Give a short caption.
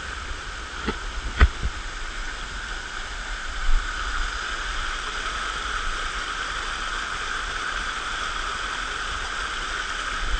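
Steady rush of flowing water, with a low rumble underneath and a few sharp knocks.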